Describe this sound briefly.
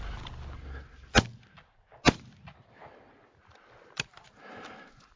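Three shotgun shots during a quail hunt.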